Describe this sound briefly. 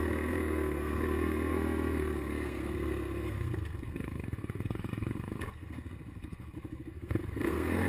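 2003 Polaris Predator 500 quad's single-cylinder four-stroke engine running under changing throttle, rising and easing off again and again, with the clatter of the machine over a rocky trail.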